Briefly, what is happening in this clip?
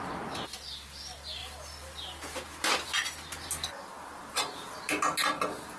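Irregular clicks and light taps of a clear acrylic blade guard being handled and fitted against a bandsaw's metal upper-guide bracket, with a screw being set through it.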